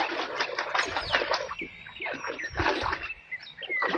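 Small birds chirping over irregular splashing and rubbing as a mud-caked plastic toy gun is washed with water.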